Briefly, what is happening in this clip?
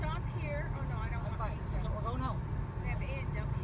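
Steady low road and engine rumble inside a moving car's cabin on a highway, with voices talking over it.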